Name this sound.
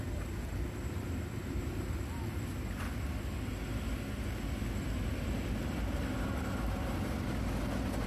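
vehicle engine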